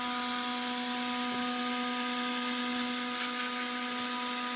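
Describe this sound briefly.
Snapmaker A350T 3D printer's stepper motors whining at one steady pitch as the toolhead lifts away from the finished print.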